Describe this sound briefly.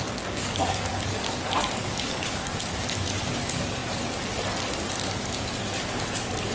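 Steady rain falling on shallow floodwater: an even hiss with many small drop ticks.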